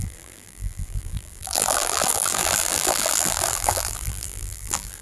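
A hooked flathead catfish thrashing at the water's surface: a burst of splashing about one and a half seconds in that lasts around two seconds and fades away.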